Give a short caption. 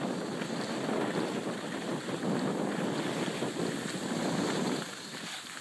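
Wind buffeting the microphone of a skier moving downhill, over a steady hiss.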